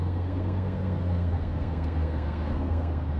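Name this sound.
truck engine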